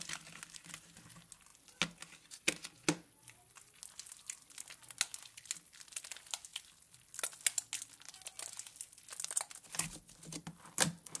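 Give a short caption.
Freshly borax-activated glue slime being stirred, stretched and kneaded by hand: sticky crackling and popping clicks.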